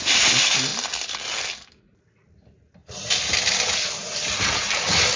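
A hand stirring dry kala chana (black chickpeas) in a bowl, a dry rattle lasting about a second and a half. After a short gap, tap water runs steadily into the bowl over the chickpeas to wash them.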